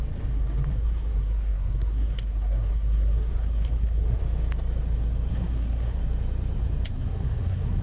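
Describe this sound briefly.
Magirus Deutz truck's air-cooled diesel engine running steadily, heard from inside the cab while driving a gravel track, with knocks and rattles from the cab.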